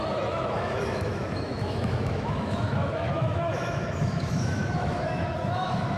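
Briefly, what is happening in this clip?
Basketball game sounds in a large gym: a ball dribbling on the hardwood floor under indistinct voices of players and spectators echoing in the hall.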